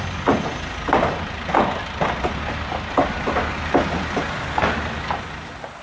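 Hammering on wooden framing: a dozen or so sharp, irregularly spaced blows over a steady background, fading toward the end.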